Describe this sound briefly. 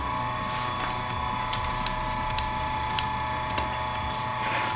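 Soba noodle-making machine running.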